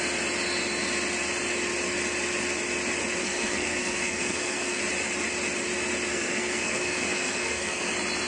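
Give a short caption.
Table saw running steadily with a constant whine.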